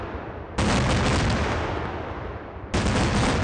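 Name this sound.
fireworks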